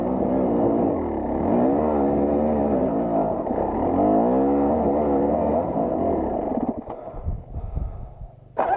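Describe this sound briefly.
KTM 300 XC-W two-stroke dirt bike engine pulling up a steep, rocky climb, its revs rising and falling again and again as the rider works the throttle.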